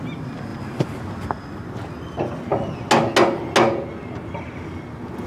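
A few sharp knocks, three loud ones close together about three seconds in, from equipment being handled on a chainsaw sawmill. Faint bird chirps near the start.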